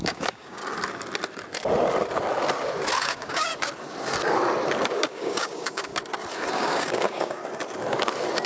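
Skateboard wheels rolling on concrete, the rolling noise building from about one and a half seconds in, with repeated sharp clacks and knocks of the board throughout.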